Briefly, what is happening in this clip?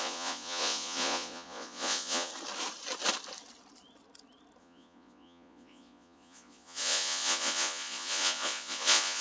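Footsteps crunching through dry fallen leaves, in several stretches of walking with pauses between.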